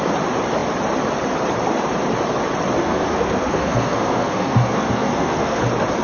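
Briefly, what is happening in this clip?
Creek water flowing, a steady even noise with no breaks.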